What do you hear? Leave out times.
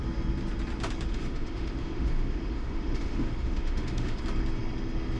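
IMC Hess Lightram 19 DC trolleybus pulling away from a stop.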